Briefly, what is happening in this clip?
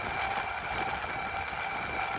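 Electric motors of an SYL-08 V3 off-road electric mountainboard whining under way.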